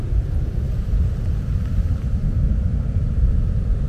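Wind buffeting the camera microphone: a steady, uneven low rumble.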